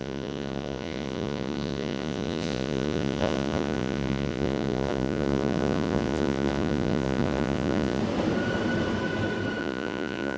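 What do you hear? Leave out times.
R142A subway train pulling into an underground station.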